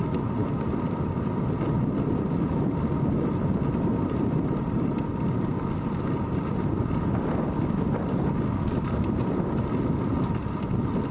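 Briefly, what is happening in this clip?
Steady low rumble of wind rushing over a handlebar-mounted GoPro camera and road vibration from a moving bicycle.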